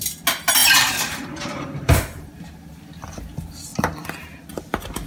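A metal utensil scraping and knocking against a stainless steel mixing bowl while butter is worked into flour. A sharp, heavy knock comes about two seconds in, with a few lighter taps after it.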